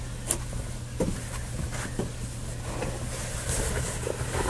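Clothing and small items being handled: faint scattered rustles and taps over a steady low hum.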